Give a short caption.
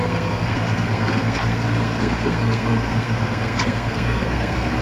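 Diesel engines of mini excavators and a dump truck running steadily, a low drone.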